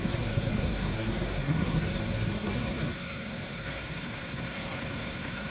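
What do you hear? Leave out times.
Electric drill running, its twist bit drilling into the brass splined stem of a tap cartridge: a steady motor whine with a harsh hiss from the bit cutting metal.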